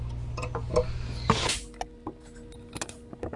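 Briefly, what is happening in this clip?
Metal hand tool clinking and tapping on the brake line fittings at the ABS module as the lines are loosened.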